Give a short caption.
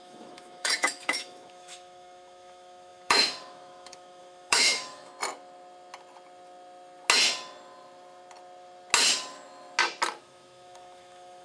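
Hammer blows on a steel rod set into a red-hot steel part clamped in a machinist's vise.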